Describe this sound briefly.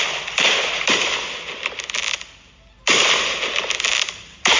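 Aerial fireworks going off.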